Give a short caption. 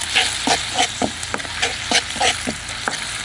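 Red curry paste sizzling in hot oil in a steel wok.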